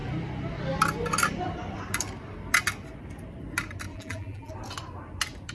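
Steel kitchen knives clicking and clinking against one another as they are handled and gathered into a stack, in a dozen or so sharp, irregular clicks.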